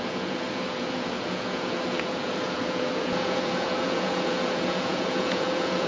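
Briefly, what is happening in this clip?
TIG welding arc on steel tubing.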